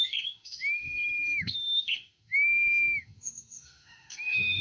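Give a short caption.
A caged prenjak calling loudly and shrilly.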